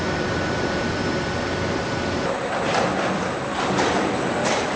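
Car-factory assembly-line machinery: a steady mechanical hum and hiss. After about two and a half seconds, several short sharp clanks or air hisses come about a second apart.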